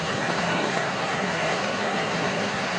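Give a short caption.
Truck engine running steadily with the power take-off engaged, turning the hydraulic pump for the Altec boom: an even drone that holds at the same level throughout.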